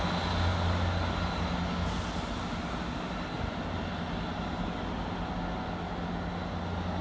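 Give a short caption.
Class 158 diesel multiple unit's underfloor diesel engines running with a steady low hum, fading as the train pulls away into the distance.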